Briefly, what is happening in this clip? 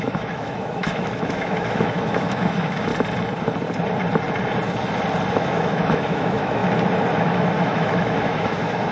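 Mountain bike ridden downhill over a wooden boardwalk.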